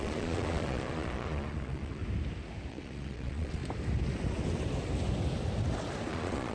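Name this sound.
ocean waves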